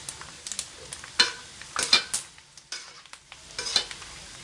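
Pieces of dried pork skin frying and puffing into cracklings in a steel wok of hot oil, a steady sizzle. Tongs and a spatula scrape and knock against the wok as the pieces are stirred, with the sharpest strokes about a second and a half, two, and four seconds in.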